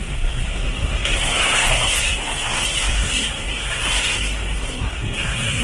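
Wind buffeting a small camera microphone with an uneven low rumble, over a steady rushing hiss that grows brighter about a second in.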